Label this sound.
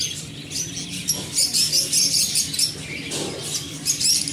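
budgerigar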